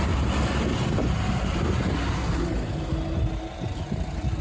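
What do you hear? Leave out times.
Diesel engines of a JCB backhoe loader and tipper truck running steadily as the backhoe works, loading mud.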